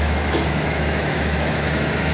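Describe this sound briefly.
Passenger train's diesel engine running at a steady low drone beside the platform, with a few faint clicks.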